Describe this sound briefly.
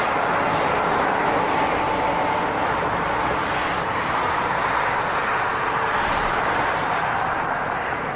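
Highway traffic passing at night.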